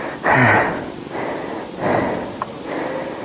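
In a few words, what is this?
breathing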